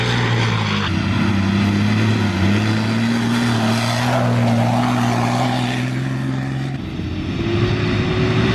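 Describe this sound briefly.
Rally trucks' big diesel engines running hard under load through sand, the engine note climbing and dropping with throttle and gear changes, with abrupt shifts in sound as the shots change.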